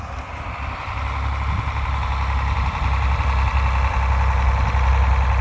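John Deere 4020 tractor engine running steadily as it pulls a three-bottom plow through the field, growing gradually louder.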